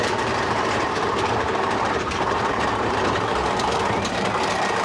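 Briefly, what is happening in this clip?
Mine-train roller coaster (Big Thunder Mountain Railroad) running along its track, heard from on board: a steady rumble of the train throughout.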